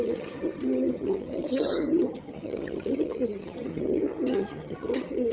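Domestic pigeon cooing in low, rolling, wavering phrases with hardly a break. There is a short sharp noise about one and a half seconds in.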